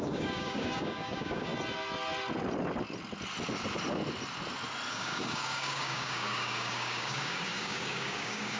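Diesel locomotive's multi-chime air horn sounding a long blast for the grade crossing, cutting off about two and a half seconds in. A car then drives past close by, and the locomotive's diesel engine is left running low and steady as it creeps along.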